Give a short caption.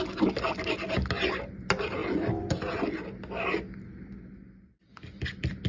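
Gravy being stirred in a pan, a utensil scraping across the pan with quick, irregular strokes as the gravy thickens.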